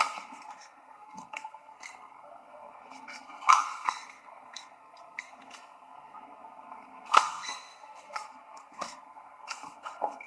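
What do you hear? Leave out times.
Badminton rackets striking a shuttlecock during a doubles rally.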